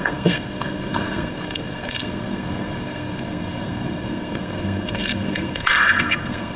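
A hand reaching into the wooden slot of a kinetic sculpture: a few light clicks, then near six seconds a cluster of sharp clicks and a brief scrape against the opening. A faint steady hum sits underneath.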